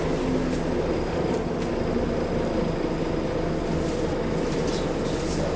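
Diesel engine and road noise of a single-deck bus, heard from inside the passenger saloon: a steady drone while the bus is under way.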